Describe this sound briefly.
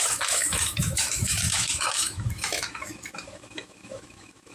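Small plastic baggies of resin diamond-painting drills being handled, the drills rattling and the plastic crinkling.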